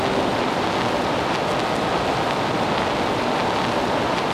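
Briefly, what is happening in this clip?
Steady noise of a gym during a basketball game, with a few faint short ticks.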